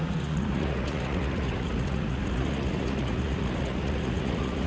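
Steady, loud rushing noise with no clear tone or break.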